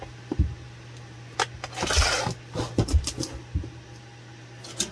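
Handling noise from gloved hands turning a plastic QS8 battery connector on a work mat: scattered short knocks and clicks with a brief rustle about two seconds in, over a steady low hum.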